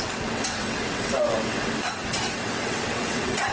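Metal spatula knocking and scraping against a wok as noodles are stir-fried, a handful of short sharp clinks spread through, over a steady hiss of frying on a high gas flame.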